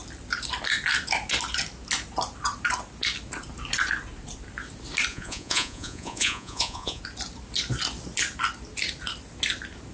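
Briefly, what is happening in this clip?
Gum being chewed with the mouth open, close to the microphone.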